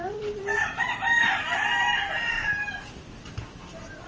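A long pitched call lasting about two seconds, starting about a second in, with a shorter, lower call just before it at the very start.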